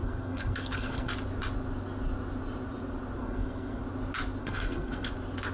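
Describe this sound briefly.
Small metal fishing tackle being handled.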